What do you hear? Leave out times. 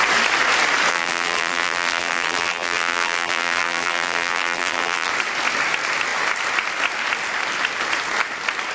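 Audience applauding.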